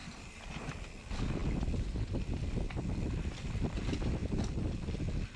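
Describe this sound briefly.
Canyon Lux full-suspension mountain bike riding down rough trail: tyres rolling over dirt and stones, the bike rattling and knocking over the bumps, with wind on the microphone.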